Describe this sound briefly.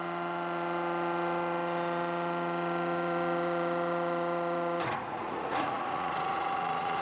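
Hydraulic power unit of a metal scrap baling press, its electric motor and pump running with a steady hum and whine.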